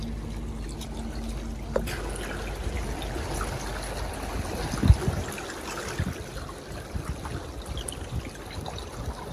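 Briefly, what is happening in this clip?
Water splashing and sloshing at the surface close to the bank as a hooked fish thrashes.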